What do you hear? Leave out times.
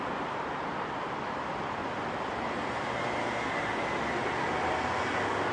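Steady city street noise with traffic.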